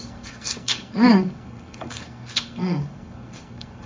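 A woman eating sauce-covered chicken and sucking it off her fingers: wet mouth clicks and smacks, with two short falling 'mmm' hums of enjoyment, about a second in and again near three seconds.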